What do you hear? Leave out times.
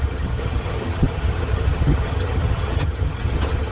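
Steady low rumble of wind buffeting the microphone on a ship's open deck, under a faint steady hum.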